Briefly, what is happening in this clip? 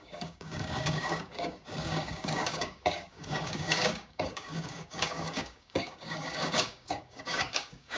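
A rasp worked by hand on an ash axe handle: repeated rough scraping strokes with short pauses, shaping the handle's top end to fit the axe eye.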